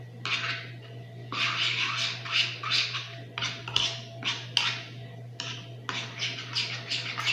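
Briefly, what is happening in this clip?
Metal spoon stirring and scraping a thick yogurt-and-spice marinade around a ceramic dish, in quick repeated strokes, over a steady low hum.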